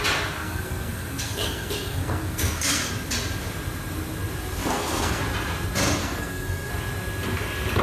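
Stainless steel pans and trays clattering and knocking now and then over a steady low rumble of kitchen ventilation, with a thin steady whine; the loudest clatter comes near the end.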